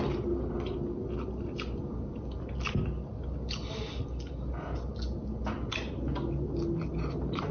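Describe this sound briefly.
A person chewing and eating chicken with the fingers: small wet mouth clicks and smacks.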